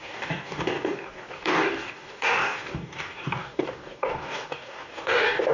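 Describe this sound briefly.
A Bell Broozer motorcycle helmet's fabric liner and cheek pads being handled: continual fabric rustling, with several louder, short, sharp tugging sounds as pads are pulled from the shell and pressed back into place.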